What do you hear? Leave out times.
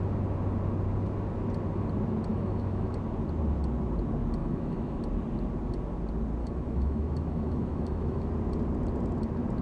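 Honda Civic cabin noise while driving: a steady drone of engine and tyres on the road with a deep low rumble.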